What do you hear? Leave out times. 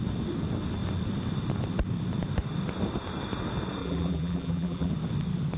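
Voyager 2 plasma wave instrument's wideband recording near Neptune played as audio: a dense, steady hiss strongest in the low range, with a constant thin tone from the spacecraft power supply. Scattered sharp clicks run through it, interference from the particle instruments.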